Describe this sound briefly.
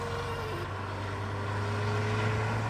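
1992 Volkswagen Cabriolet's four-cylinder engine running under way, a steady drone whose pitch drifts slowly up and down as it pulls.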